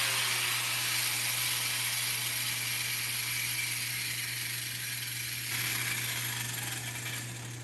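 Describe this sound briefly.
A handheld power tool whirring at high speed as it cuts and shapes the plastic rear bumper around the exhaust tip.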